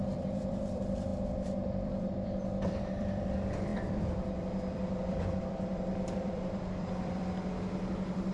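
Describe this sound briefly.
Steady electrical hum of a Singapore MRT train, heard from inside the carriage by the doors: several steady humming tones over a low rumble.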